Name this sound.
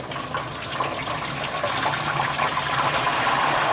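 frying oil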